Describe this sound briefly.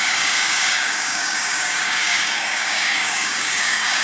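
A few faint clicks and handling knocks.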